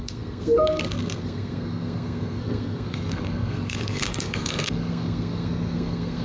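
Plastic ice cream bar wrapper being peeled open, crinkling and crackling in a dense run about four seconds in, with a short squeak and a few clicks about half a second in. A steady low hum sits underneath.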